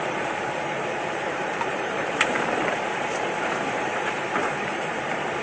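Steady rushing background noise, with a few faint, short clicks from hands working plant pieces over stainless steel bowls.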